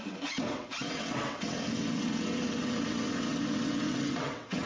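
Cordless drill driving a lag bolt into the wall through a steel shelf bracket. The motor runs in a couple of short bursts, then steadily under load for about three seconds, and stops near the end.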